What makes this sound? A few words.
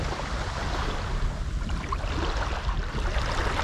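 sea waves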